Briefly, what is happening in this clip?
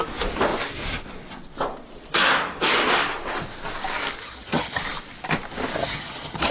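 Rummaging through construction debris in a steel dumpster: boards, drywall, pipe and plastic sheeting scraping, rustling and clattering, with frequent sharp knocks.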